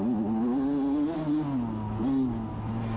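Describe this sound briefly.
Off-road dirt bike engine heard close up, revving up and down over and over as the throttle is opened and closed on the trail.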